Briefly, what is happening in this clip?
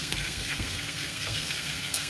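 Kitchen tap running steadily into a stainless steel sink, the stream splashing over broccoli being rinsed, with a few brief soft knocks.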